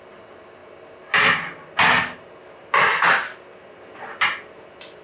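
A run of six irregular sharp knocks over about four seconds, each dying away quickly. The second, about two seconds in, is the loudest.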